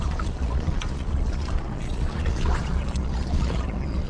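River water rushing and lapping, with wind buffeting the microphone and a few short clicks.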